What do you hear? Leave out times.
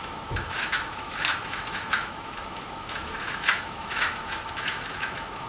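Plastic 3x3 Rubik's Cube being turned by hand.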